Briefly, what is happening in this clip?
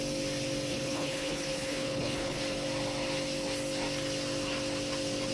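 Pressure washer running steadily, its pump giving a constant hum under the hiss of the water jet spraying the steel cage of an IBC tank.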